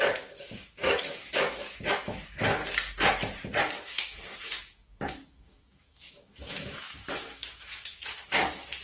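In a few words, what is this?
scissors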